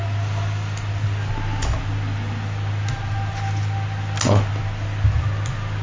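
Steady low electrical hum with a few scattered computer-mouse clicks; the loudest click, with a slight thud, comes about four seconds in.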